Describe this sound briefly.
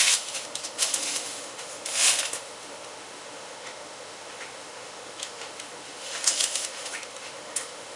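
Paper sandwich wrapper crinkling and rustling in irregular bursts as it is peeled back from a sub sandwich by hand, over a faint steady hum.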